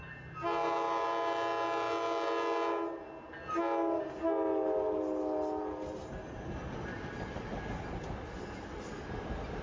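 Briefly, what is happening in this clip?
Coaster commuter train locomotive horns. Three long blasts open.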